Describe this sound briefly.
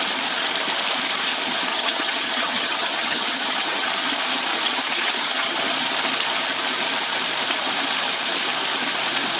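Small waterfall pouring in thin streams and drops off a rock overhang and splashing into a shallow pool: a steady, hissing splash with no change.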